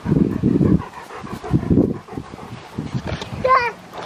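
A large white dog panting close by in uneven huffs, with a short high-pitched cry near the end.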